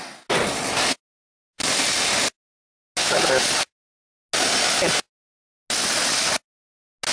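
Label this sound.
cutting torch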